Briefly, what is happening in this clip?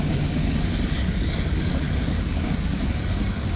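Freight train cars rolling steadily past: steel wheels running on the rails, a constant, loud, low rumble.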